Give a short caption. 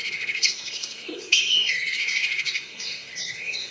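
Black kite calling: shrill, whinnying calls made of high whistled notes and rapid trills, repeated again and again.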